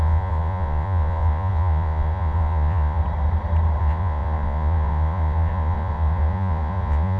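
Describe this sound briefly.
Steady cabin drone of an Airbus A319 in flight: engine and airflow noise heard through the window seat, deep and even.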